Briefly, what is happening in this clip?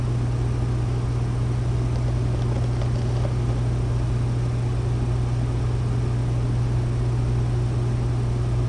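A steady low hum with an even rushing noise over it, unchanging throughout: constant background machine or room noise.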